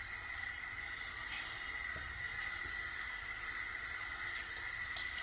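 Steady hiss of hot oil in a frying pan on a gas burner, with a couple of faint clicks near the end as the first syrniki (curd fritters) go into the pan.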